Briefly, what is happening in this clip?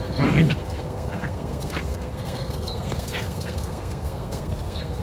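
Dogs playing rough, faintly heard.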